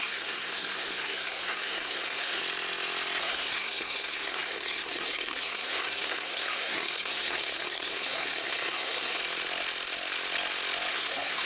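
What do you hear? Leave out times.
Two-stroke chainsaw engine mounted on a bicycle, running at high revs and driving the rear wheel through a chain.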